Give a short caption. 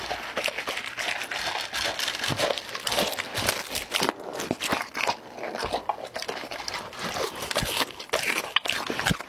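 Black Labrador eating dry kibble from a glass bowl: a dense, continuous run of crunching and chewing, with its muzzle pushing through the food.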